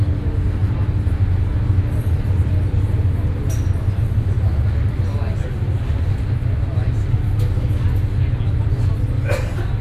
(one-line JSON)
{"title": "Berlin Wannsee - ferry boat departing, ambience", "date": "2014-12-06 14:00:00", "description": "Berlin Wannsee, public transport ferry boat ambience, ferry departing\n(Sony PCM D50, OKM2)", "latitude": "52.42", "longitude": "13.18", "altitude": "27", "timezone": "Europe/Berlin"}